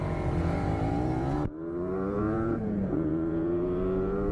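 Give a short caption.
Two-stroke Kawasaki Ninja RR engine pulling away and accelerating hard, rising in pitch through the gears.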